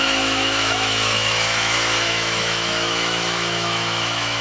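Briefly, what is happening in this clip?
Small engine-driven disinfectant sprayer running steadily at a constant pitch.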